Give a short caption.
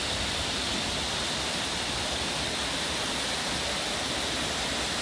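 Steady rush of Kondalilla Falls and its creek running in heavy flow after a week of rain.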